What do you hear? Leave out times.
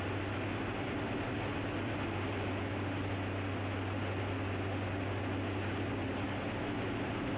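Cabin drone of a Diamond DA-42NG Twin Star in flight: its two Austro turbodiesel engines and propellers running steadily, a constant low hum over a hiss of airflow.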